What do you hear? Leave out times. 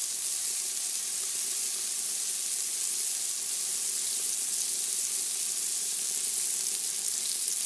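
Pork chops and foil-wrapped cabbage sizzling on a charcoal grill.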